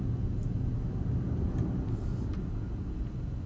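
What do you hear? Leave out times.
Steady low rumble of background noise.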